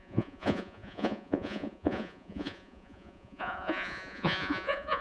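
A string of sharp plastic clicks and knocks, about three a second, as the blade base is twisted onto a personal blender cup filled with juice and ice. Low voices come in for the last couple of seconds.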